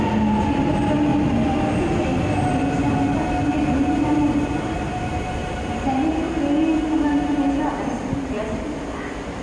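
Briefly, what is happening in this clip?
Korail Class 351000 electric multiple unit arriving at a station platform.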